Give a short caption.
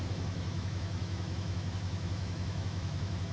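Heavy open-pit mining machinery running with a steady low engine drone.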